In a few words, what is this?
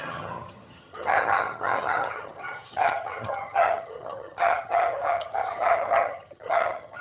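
dog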